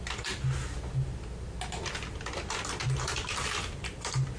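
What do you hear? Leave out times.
Typing on a computer keyboard: scattered keystroke clicks.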